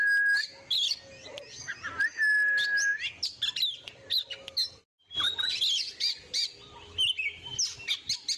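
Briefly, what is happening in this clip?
Caged oriental magpie-robin singing. It starts with fast runs of sharp falling notes.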